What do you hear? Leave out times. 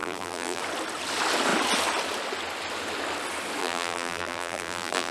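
Small Baltic Sea waves lapping and washing onto a sandy shore.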